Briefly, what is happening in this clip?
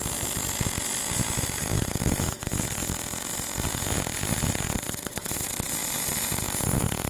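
MAG welding arc on a metal pipe, welded vertical-up: a continuous dense crackle and hiss, broken by a few brief pauses where the arc stops for a moment.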